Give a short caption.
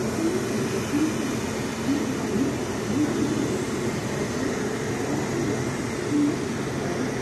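Indian electric locomotive running slowly up to its coaches, with a steady electrical hum from its motors and blowers.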